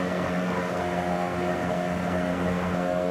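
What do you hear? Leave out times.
John Deere 3350 tractor's diesel engine running steadily at working speed, driving a PTO forage chopper that is being fed green grass stalks.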